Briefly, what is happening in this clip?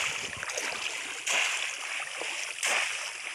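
A conical bamboo polo fish trap being driven down into shallow, muddy pond water and lifted out again while wading.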